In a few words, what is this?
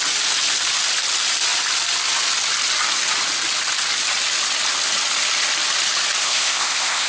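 running water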